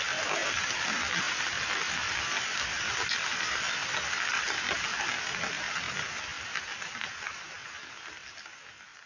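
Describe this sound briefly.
Heavy rain falling onto a pool of muddy water: a dense, crackling hiss of countless drops striking the surface.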